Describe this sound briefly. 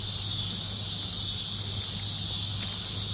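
Steady chorus of insects shrilling without a break, a dense high-pitched sound.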